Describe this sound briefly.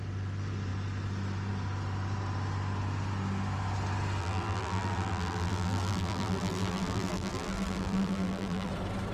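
John Deere 7510 tractor's diesel engine running steadily under load while pulling a Woods rotary mower through weeds, first heard as a drone from inside the cab.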